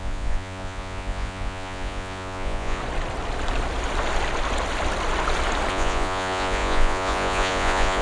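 A steady rushing noise over a low rumble. The hiss grows brighter from about a second in.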